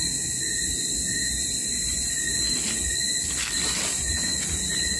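Steady, high-pitched chirring of crickets and other night insects, with a few soft clicks or knocks a little past the middle.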